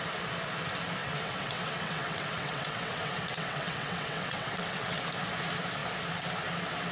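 Egg cooking over a low gas flame in a deep frying pan: faint sizzling with scattered small crackles and ticks over a steady low hum.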